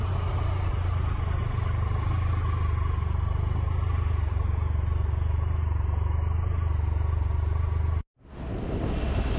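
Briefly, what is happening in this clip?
Triumph Tiger 1200 three-cylinder motorcycle engine running while riding, with wind and road noise over a steady low hum.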